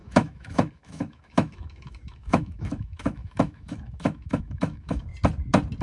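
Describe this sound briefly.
Small Bowie knife chopping onion thinly on a cutting board.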